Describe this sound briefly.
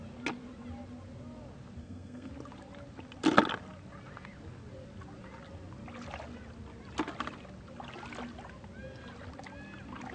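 Shallow water splashing and sloshing as a person wades barefoot and dips a hand in to pick snails off the bottom, with a few short sharp splashes.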